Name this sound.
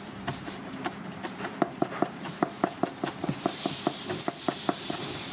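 knife chopping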